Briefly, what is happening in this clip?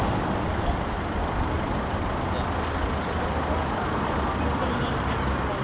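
Street ambience: road traffic running past.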